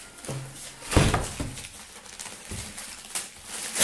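Aluminized steel exhaust pipe sections knocking against each other and the cardboard box as they are lifted and shifted. There is one heavy thump about a second in and several lighter knocks after it.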